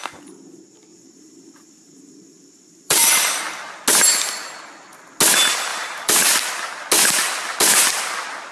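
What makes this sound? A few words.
rifle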